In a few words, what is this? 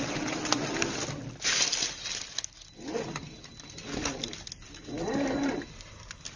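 RC car motor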